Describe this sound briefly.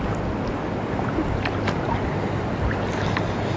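Steady rushing outdoor background noise.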